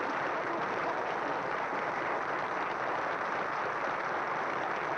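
A large audience applauding, a dense, steady clapping that goes on at full strength, on an old film soundtrack.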